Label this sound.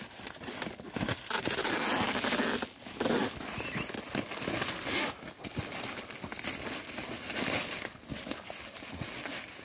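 plastic wrap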